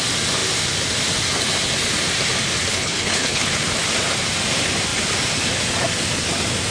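Steam traction engine creeping past with a steady, even hiss of steam over a low rumble.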